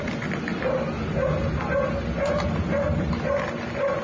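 Dogs crowding and eating dry kibble from a bowl, with a short whimpering call repeating about twice a second at a steady pitch.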